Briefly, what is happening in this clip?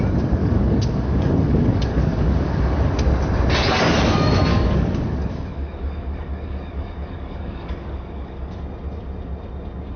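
Diesel freight locomotive rumbling as it creeps up to a covered hopper car, with scattered sharp metallic clicks.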